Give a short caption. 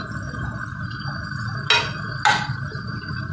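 A metal spoon clinking against a glass bowl while scooping chicken strips.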